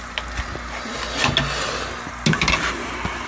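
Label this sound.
water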